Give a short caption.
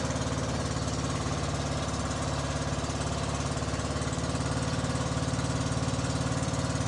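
Outrigger fishing boat's engine running steadily under way.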